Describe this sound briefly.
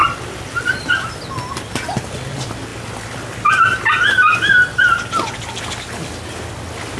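Belgian Malinois puppy whining in short high-pitched cries.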